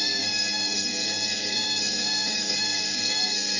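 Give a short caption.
Indesit front-loading washing machine running, its motor giving a steady whine.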